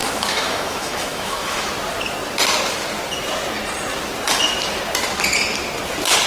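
Badminton rally: three sharp racket strikes on the shuttlecock a little under two seconds apart, with a few brief shoe squeaks on the court mat, over the steady background of a large sports hall.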